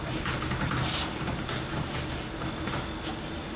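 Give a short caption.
Felt-tip pen drawing on paper: a faint series of short scratchy strokes as lines are drawn, with small clicks of the pen tip meeting the paper.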